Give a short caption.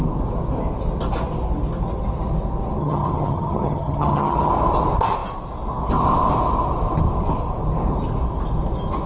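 Racquetball rally: the hard rubber ball cracking off racquets and the court walls in repeated sharp smacks that echo around the enclosed court, over a steady low rumble.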